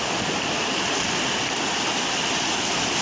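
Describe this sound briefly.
The Munzur River rushing steadily in high water.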